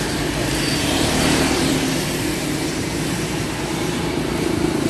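Small motorbike engines running steadily as motorbikes ride past on the road, over general road noise.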